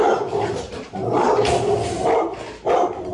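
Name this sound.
dog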